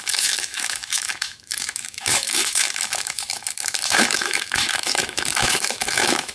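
A 2021 Topps Chrome Platinum Anniversary trading card pack being torn open by hand. The wrapper rips and crinkles in uneven spells with short pauses, then stops near the end.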